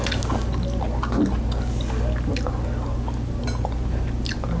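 Chewing a mouthful of kimchi bokkeum (stir-fried kimchi) with rice, with soft wet mouth clicks now and then.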